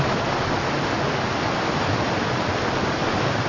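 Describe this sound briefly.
Waterfall cascading over rocks: a steady, even rush of falling water.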